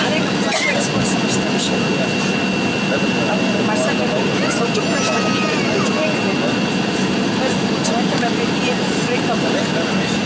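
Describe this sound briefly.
Cabin noise of an Embraer 170 taxiing, its General Electric CF34-8E turbofans at low power.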